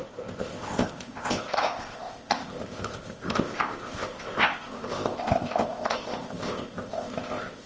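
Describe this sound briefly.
Irregular clicks and knocks of the hard plastic parts of a car headrest sleep support being handled and fitted together, with some bumps against a cardboard box.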